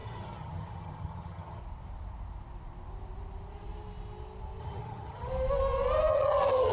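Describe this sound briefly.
ImpulseRC Alien racing quadcopter's brushless motors and 6-inch props whining, the pitch rising and falling with throttle.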